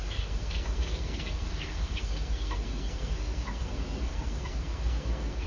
Chem. de la Roselière, Aix-les-Bains, France - Roselière dans le vent
L'image google ne correspond pas à la configuration des lieux à l'époque, rousserole effarvate, goelands, corneilles, grenouilles. le vent dans les roseaux.